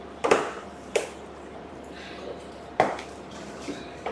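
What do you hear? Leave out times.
Irregular clicks and knocks of a metal ice cream scoop and a plastic ice cream tub being handled, as the lid comes off and vanilla ice cream is scooped out.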